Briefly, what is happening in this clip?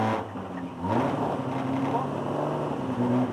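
Super Rod racing car engine revving hard under racing load, its pitch climbing and falling again and again as it accelerates and backs off.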